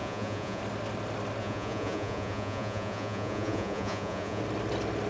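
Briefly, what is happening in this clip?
Forestry forwarder's diesel engine running steadily while its hydraulic crane lifts logs, with a few light clicks and knocks.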